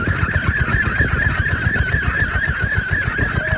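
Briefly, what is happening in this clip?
Kubota diesel engine running hard, belt-driving a troublesome Amanco stationary engine to turn it over.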